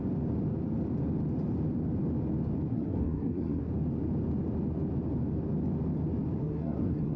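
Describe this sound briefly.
Cabin noise of an Airbus A320-212 climbing after takeoff: its CFM56 turbofan engines and the airflow give a loud, steady, low rush with a faint hum over it.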